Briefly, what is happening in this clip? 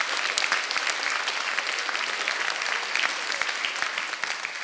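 Audience applauding.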